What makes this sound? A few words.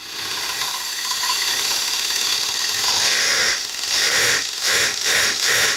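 air engine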